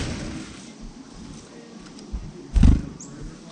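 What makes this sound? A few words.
bird wings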